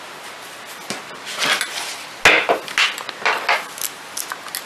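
Metal knitting needles clicking and tapping against each other as the knitting is handled, with a rustle of yarn first. One sharp click comes about two and a half seconds in, followed by several lighter clicks.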